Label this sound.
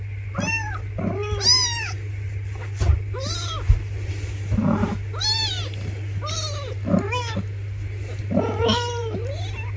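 kitten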